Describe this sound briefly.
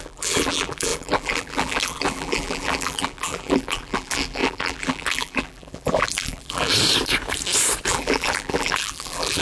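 Close-miked eating: a man bites into and chews glazed ring-shaped food, many quick wet clicks and smacks of mouth and food.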